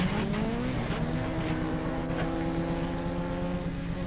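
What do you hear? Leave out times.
Race car engines revving, several at once, their pitch rising and falling.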